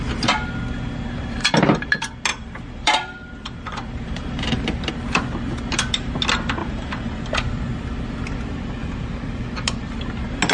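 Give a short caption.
Metal hand tools clicking and clinking on a Duramax diesel's valve train: a flat-blade screwdriver and a wrench working the rocker-arm adjusting screws and jam nuts while the valve lash is set. Scattered sharp clicks over a steady low hum.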